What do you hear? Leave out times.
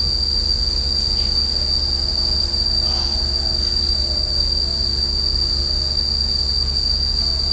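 A steady, high-pitched whine that holds one pitch throughout.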